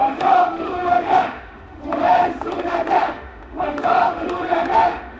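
Crowd of protesting lawyers chanting a slogan in unison, three chants about a second and a half each with short pauses between.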